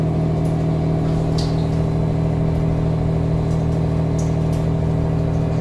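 Steady electric motor hum from a running appliance, one low tone with several overtones, and a couple of faint ticks.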